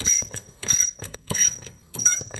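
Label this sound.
floor jack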